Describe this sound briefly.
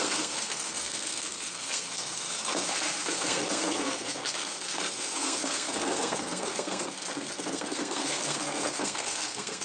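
Bagless upright vacuum cleaner running on carpet, sucking up confetti, sequins and small bits of cardboard, which rattle and clatter up into the clear dust bin.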